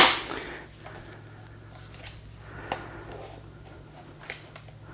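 A brief rustling burst just after the start, then quiet room tone with a steady low hum and a few faint, scattered clicks.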